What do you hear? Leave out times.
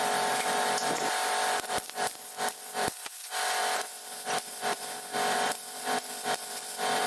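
Metal repair on the steel body shell of a Holden Commodore.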